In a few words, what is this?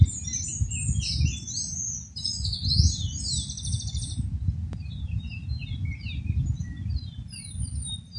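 birds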